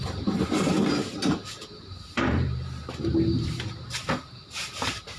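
Clatter of someone rummaging for a tool: a sharp click, a stretch of rustling, one loud knock about two and a half seconds in, then a few lighter knocks and clicks near the end.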